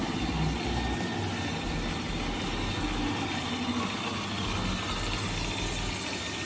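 Corded electric drill spinning a wooden rod through a dowel-making cutter, the motor running steadily while the blade shaves the rod round. It slows near the end.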